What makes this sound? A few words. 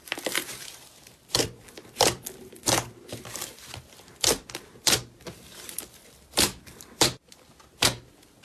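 slime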